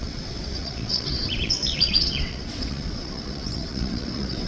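Outdoor ambience: a steady low rumble, with a bird chirping several quick times between about one and two and a half seconds in.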